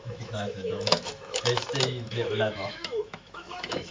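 Low, indistinct voice talking, broken by a few sharp clicks and knocks, the loudest about a second in.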